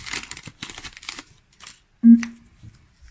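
Foil wrapper of a Pokémon booster pack crinkling and tearing as it is pulled open and the cards are slid out. A sharp knock a little past two seconds in is the loudest sound, with a softer thump near the end.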